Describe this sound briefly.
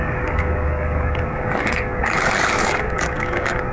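Plastic packaging crinkling and rustling as it is handled, broken by irregular knocks and bumps as a boxed printer and its bagged accessories are moved about.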